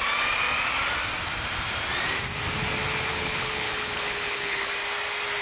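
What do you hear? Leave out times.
Bosch electric drill boring a screw hole through a wooden chair leg into the seat rail. The motor's whine rises as it speeds up and runs steady while the bit cuts.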